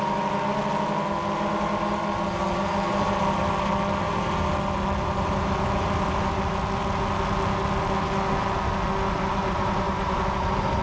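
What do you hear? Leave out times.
DJI Phantom FC40 quadcopter's four electric motors and propellers buzzing steadily in flight, heard up close from the camera on the drone itself. Several tones sit on top of each other and waver slightly in pitch as the motors adjust speed.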